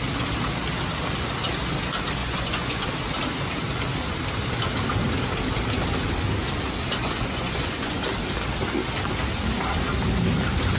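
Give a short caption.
Steady rain.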